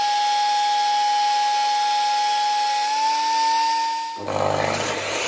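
DeWalt two-speed benchtop thickness planer running a wood strip through with a steady whine. The pitch steps up slightly a little over two and a half seconds in as the motor unloads. The whine stops about four seconds in, and a lower hum follows.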